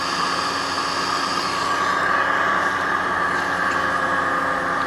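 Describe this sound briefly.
Aerocruiser SA-1100 hovercraft under way.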